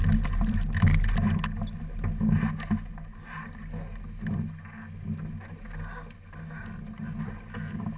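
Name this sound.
sailboat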